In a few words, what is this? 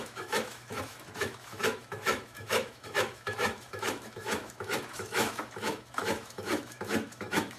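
scraper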